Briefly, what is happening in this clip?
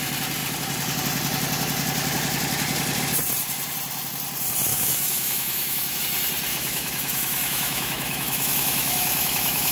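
Engine-driven homemade bandsaw sawmill running steadily.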